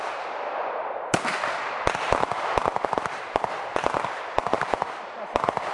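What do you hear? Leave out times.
Pistol shots fired over a pair of chronographs in an ammunition velocity check.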